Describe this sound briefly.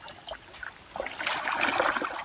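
Legs wading through shallow muddy water: sloshing and splashing in a few separate bursts, with small drips and trickles between them.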